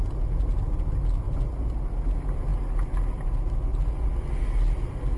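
Steady low rumble of engine and road noise inside a moving car, picked up by its dashcam.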